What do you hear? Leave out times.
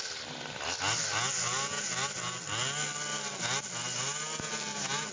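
Stihl FS 120 two-stroke brush cutter cutting tall grass, its engine speed rising and falling under load.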